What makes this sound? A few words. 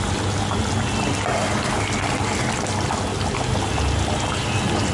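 cooking pot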